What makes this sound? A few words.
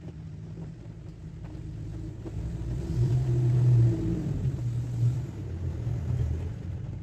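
vehicle engine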